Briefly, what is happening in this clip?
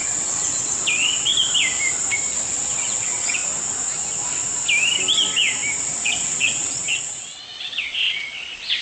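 Wild birds calling and chirping.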